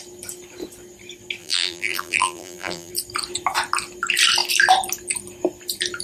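Close-miked wet, crunchy chewing and mouth sounds of eating pani puri, crisp fried shells with spiced water, as a string of irregular clicks and squelches, busiest and loudest about four to five seconds in.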